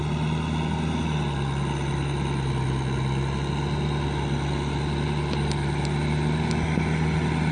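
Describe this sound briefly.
Kubota M6040SU tractor's diesel engine running steadily under load as it tills a flooded rice paddy, growing louder as it comes closer.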